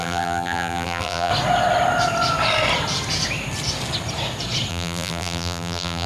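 A rooster crowing once, a long drawn-out call of about two and a half seconds near the start.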